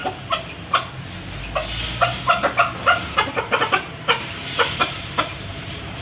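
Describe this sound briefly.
Rooster clucking in runs of quick, short notes.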